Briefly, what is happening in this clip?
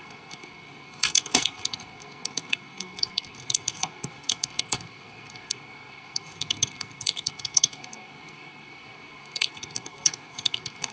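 Computer keyboard typing: scattered keystroke clicks in short irregular runs, faint.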